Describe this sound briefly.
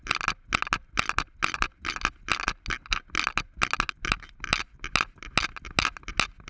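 Harness-mounted GoPro rattling in its mount as an Alaskan Malamute walks.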